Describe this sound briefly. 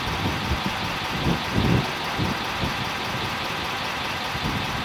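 Heavy truck's diesel engine idling, a low rumble with irregular thuds.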